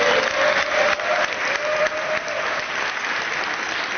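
Audience applauding: many hands clapping together, with one voice calling out over it for the first two to three seconds.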